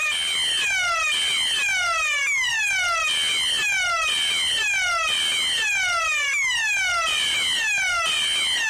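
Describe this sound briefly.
A Siemens ROLP fire alarm sounder and a System Sensor horn strobe sounding together.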